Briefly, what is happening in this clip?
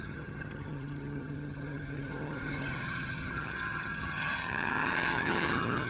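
An ATV engine running steadily.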